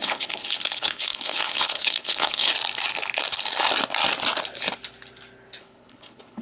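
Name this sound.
foil wrapper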